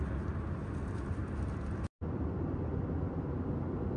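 Steady drone of jet airliner cabin noise, with a strong low rumble of engine and air noise. It cuts out for an instant about two seconds in.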